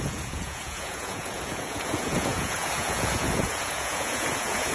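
Rough sea rushing and breaking alongside a sailboat's hull, with wind buffeting the microphone in gusts.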